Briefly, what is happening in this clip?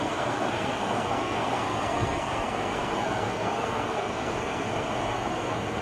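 Jetboil canister gas stove burner running: a steady, even roar of gas flame heating water in the stove's cup.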